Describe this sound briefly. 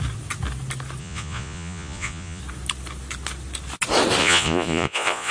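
Mouth clicks of chewing and lip-smacking over a low steady hum.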